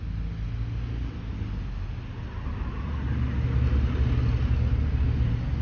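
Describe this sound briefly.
Street traffic.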